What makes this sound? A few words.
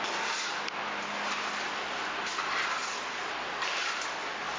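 mortar scraping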